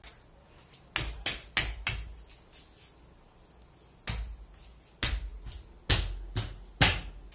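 A series of separate knocks and heavy thuds, a few lighter ones early on and louder, deeper ones from about four seconds in: a Casio G-Shock watch strapped to a bare foot being banged against hard surfaces in a durability test.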